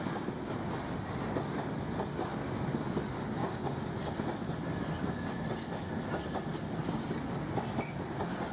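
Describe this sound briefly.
Freight train wagons rolling past, a continuous dense clatter of wheels over rail joints.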